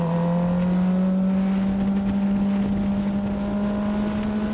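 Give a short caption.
F1000 open-wheel race car's motorcycle-derived engine running hard at speed, heard onboard.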